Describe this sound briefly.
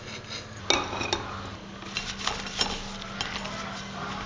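Kitchen knife chopping carrot and green beans on a wooden cutting board, each stroke a sharp knock of the blade against the wood.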